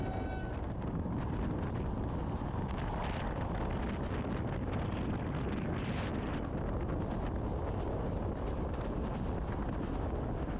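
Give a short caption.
Steady rumble of a moving train, heavily buffeted by wind on the microphone.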